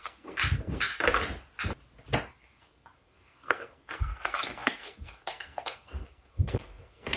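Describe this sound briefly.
Light plastic clicks and cardboard rustling as a small battery-powered package heat sealer is taken out of its box and handled, with scattered soft knocks on a desk.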